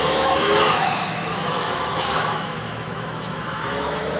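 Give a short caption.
GAZelle NEXT rally-raid truck driving past, its engine revving up and easing off several times as it pulls away and turns.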